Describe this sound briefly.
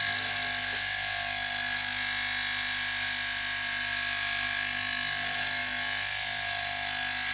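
Nespresso Inissia capsule machine's pump running through a short-coffee brew cycle, a steady even hum with unchanging tones throughout.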